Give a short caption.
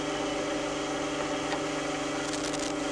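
Drill press motor running with a steady hum while a spring-loaded self-centering bit drills holes in a piano hinge.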